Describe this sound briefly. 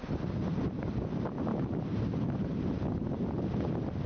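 Steady wind buffeting the microphone, mixed with the rush of floodwater surging through a breach in a road embankment.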